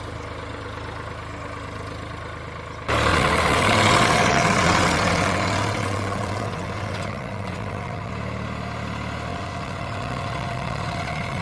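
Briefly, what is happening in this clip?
VST Shakti 9045 DI tractor's diesel engine running steadily as it pulls a five-tyne cultivator through the soil.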